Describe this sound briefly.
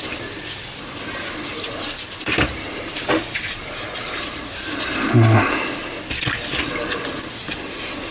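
A chainsaw oil pump being washed by hand in a small plastic tub of petrol.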